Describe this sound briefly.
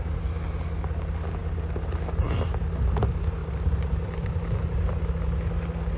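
Land Rover Discovery 5 crawling slowly down a steep gravel track, its engine running low and steady and its tyres crunching and popping over stones.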